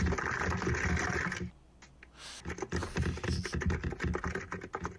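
Fast typing on a mechanical keyboard: a dense run of key clacks that breaks off for about a second near two seconds in, then starts again.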